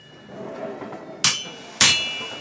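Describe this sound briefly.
Blacksmith's hand hammer striking iron held in tongs on an anvil, with a bright metallic ring after each blow. Six blows come in three pairs.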